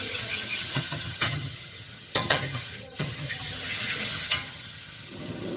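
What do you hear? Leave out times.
Chowmein noodles sizzling in a hot wok while a metal utensil stirs and tosses them.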